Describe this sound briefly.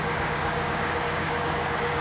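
Two-head Richpeace computerised embroidery machine running, its needle heads stitching with a steady, rapid mechanical clatter over a constant hum.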